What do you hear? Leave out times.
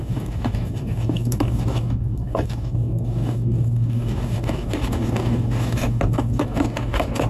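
Wire whisk beating cake batter by hand in a bowl: soft clicks and scrapes of the whisk against the bowl.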